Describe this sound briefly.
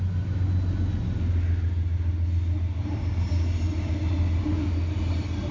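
Freight train approaching and passing: a low locomotive rumble grows steadily louder.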